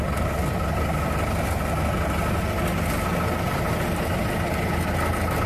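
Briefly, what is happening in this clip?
Jeep engine running steadily as the jeep drives along a rough dirt track, heard from inside the open-sided cab, with a faint steady high whine over it.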